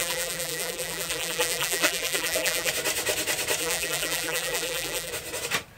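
Hand sanding with 220-grit sandpaper wrapped on a putty knife, rubbed quickly side to side against the finished wood of a mandolin body under the fretboard extension: faint, rapid, even strokes that stop just before the end.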